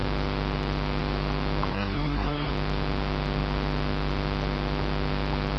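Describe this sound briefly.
Steady, faint electrical hum with hiss, the recording's own noise.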